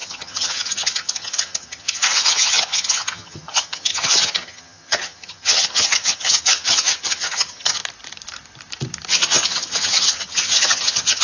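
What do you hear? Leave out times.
The plastic wrapper of a pack of rusks crinkles and rustles as hands squeeze and handle it, in stretches broken by short pauses.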